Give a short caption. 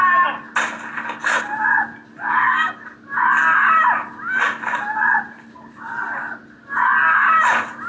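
Film soundtrack heard through laptop speakers: a woman screaming in repeated cries and people shouting as she is held back in a struggle, with a few sharp knocks and a steady hum underneath.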